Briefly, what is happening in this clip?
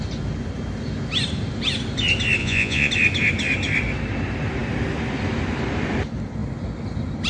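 A starling (jalak) calling.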